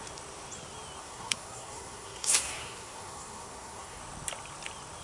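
Insects chirping in short, high, repeated calls, with a single brief swish about halfway through as a spinning rod is swung in a cast, and a few sharp clicks.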